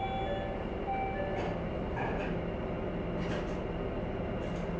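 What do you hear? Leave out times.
Diesel engine of a KiHa 11 railcar idling, heard from inside the passenger cabin while the train stands at a station: a steady rumble. A few sharp knocks and clicks sound through it.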